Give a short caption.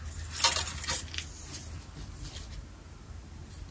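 Thin iron wire being bent and twisted around copper tubes by gloved hands: faint scraping, rustling and small clicks.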